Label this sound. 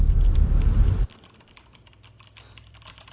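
computer keyboard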